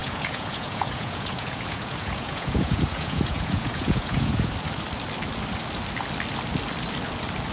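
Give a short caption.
Light rain falling.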